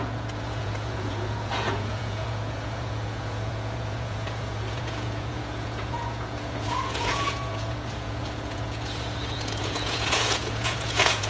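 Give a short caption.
Hydraulic excavator's diesel engine running with a steady low drone while its arm tears into a wooden house.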